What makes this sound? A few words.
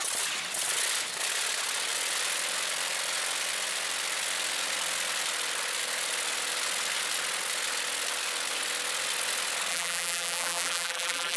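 aircraft engine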